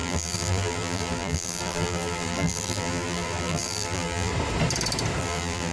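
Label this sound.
brake piston tool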